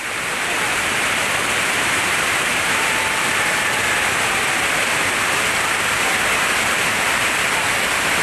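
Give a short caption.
Waterfall cascading over large boulders into a rocky stream: a steady, loud rushing of white water.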